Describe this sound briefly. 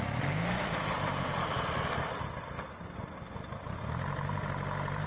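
Inline four-cylinder air-cooled engine of a 1905 FN Four motorcycle running with quick, even firing.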